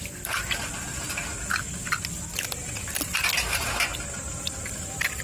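Eggs being cracked and emptied one after another into a metal bowl: scattered sharp taps and cracks of shell with soft wet plops as the eggs drop in.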